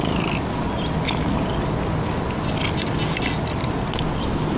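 Domestic tabby cat purring right at the microphone, a steady low rumble, with a few faint clicks a little past the middle and near the end.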